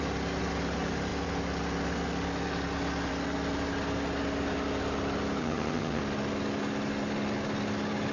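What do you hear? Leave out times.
A tour boat's motor running steadily under way, heard from on board.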